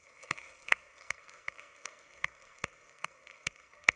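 Light applause from a small audience: a steady patter of clapping, with a dozen or so individual claps standing out sharply.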